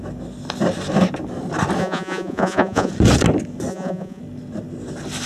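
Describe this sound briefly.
Paper pages of an instruction booklet being turned and handled, rustling and scraping in several bursts.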